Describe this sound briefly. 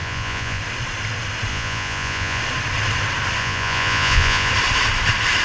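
Nordica Helldorado skis running fast over sun-cupped summer snow: a steady scraping hiss of the skis on the rough, lumpy surface, with wind buffeting the microphone as a low rumble.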